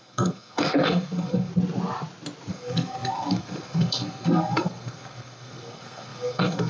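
Clicks and knocks of a screwdriver and a laptop's metal hinge bracket being handled as the hinge screws are driven back in. There is a loud cluster of clicks about half a second in and another near the end.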